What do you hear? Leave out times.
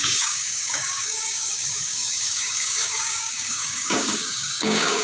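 Hot oil sizzling steadily as batter-coated okra strips deep-fry, with three brief clatters.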